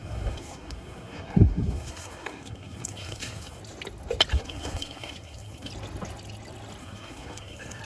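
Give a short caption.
Antifreeze dripping and trickling from a VW New Beetle's engine block as the water pump is pried out with a screwdriver, with scattered metal clicks and knocks from the prying.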